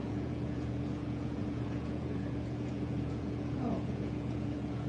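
Steady low room hum with a faint constant tone, and no speech.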